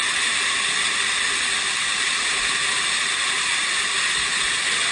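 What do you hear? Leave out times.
Waterfall running in a steady rush of falling water.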